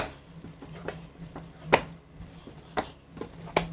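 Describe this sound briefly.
Hands stretching and pressing wet ciabatta dough on a floured countertop.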